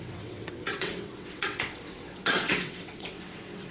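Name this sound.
pot stirring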